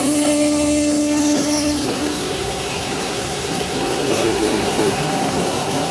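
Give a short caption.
CNC router spindle winding down with a falling whine early on, over a steady hum and hiss of dust extraction.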